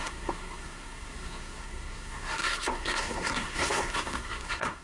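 Pages of a glossy album photobook being turned by hand: a few paper rustles and swishes in the second half, with a sharp tap near the end.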